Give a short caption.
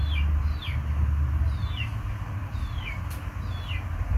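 A small bird chirping a quick series of short falling notes, often in pairs, over a low steady rumble.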